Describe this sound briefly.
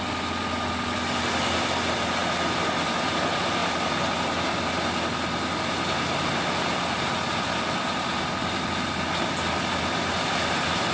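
Forage chopper (chaff cutter) running steadily while green grass is fed into it, a constant machine hum with a thin steady whine above it.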